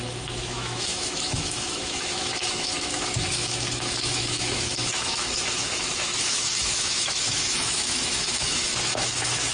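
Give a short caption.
Flour-dredged smelt frying in vegetable oil in a non-stick pan.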